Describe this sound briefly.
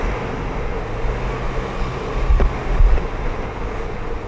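Small motorbike engine running under way.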